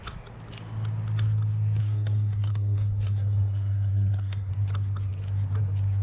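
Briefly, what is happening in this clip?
Footsteps crunching on a dirt-and-gravel forest trail, with scattered small clicks and scrapes.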